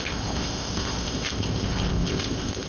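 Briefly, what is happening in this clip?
Close handling noises of a paper necklace display card and a thin metal chain being hung and held: scattered small clicks, taps and paper rustles.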